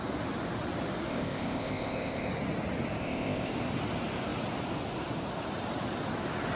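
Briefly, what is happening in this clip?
Ocean surf breaking and washing up a sandy beach.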